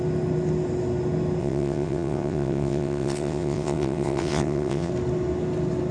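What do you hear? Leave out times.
Steady cabin hum and whine of a jet airliner on the ground with its engines idling.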